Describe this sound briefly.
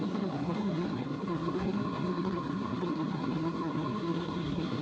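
Boeing 777-200's Rolls-Royce Trent turbofans at takeoff power, heard from inside the cabin over the wing during the takeoff roll and climb-out.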